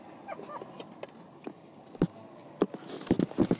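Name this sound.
knocks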